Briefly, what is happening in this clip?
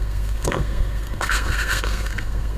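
Paper and card being handled at a craft desk.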